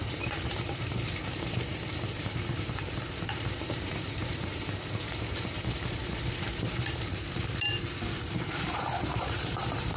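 Vegetables sizzling gently in a pan while thick sauce is scraped in from a bowl, with soft ticks of the spoon. One sharp clack about seven and a half seconds in, then a metal spoon stirring and scraping in the pan near the end.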